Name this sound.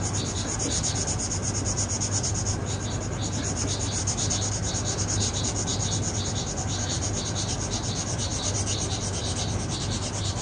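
colouring on paper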